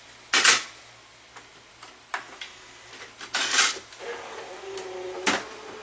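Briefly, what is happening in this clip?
Sanyo mini stereo's CD changer being loaded.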